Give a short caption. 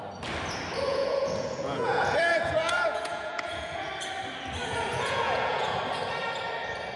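Basketball game on a wooden sports-hall court: a ball bouncing, trainers squeaking on the floor and players calling out, all echoing in the hall.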